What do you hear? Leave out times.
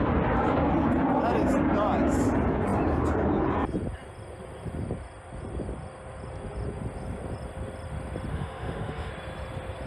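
Jet aircraft passing overhead.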